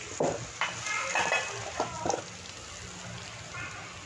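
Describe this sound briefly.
Wooden spatula scraping and knocking against a pan and a steel bowl as a cooked fish fry is served out.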